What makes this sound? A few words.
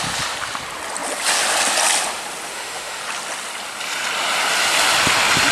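waves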